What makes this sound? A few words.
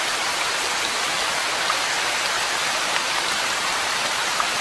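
rain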